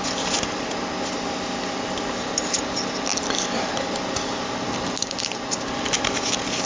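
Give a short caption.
Small 3D-printed plastic parts handled and fitted together: irregular sharp clicks and taps.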